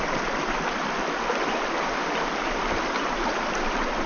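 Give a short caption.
Small mountain stream running over rocks, a steady rushing babble of water.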